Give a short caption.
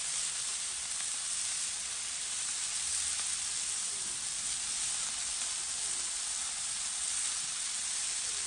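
Beef burger patties sizzling steadily on a griddle plate over a charcoal kettle grill, a continuous high hiss of fat frying as cheese slices melt on top.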